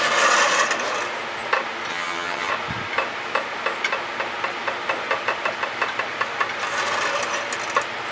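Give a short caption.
A paint squeeze bottle sputters as acrylic paint is squirted out.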